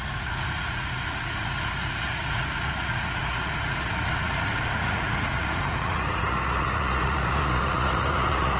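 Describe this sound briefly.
Sonalika farm tractor's diesel engine running as it drives past towing a beach-cleaning sand sifter.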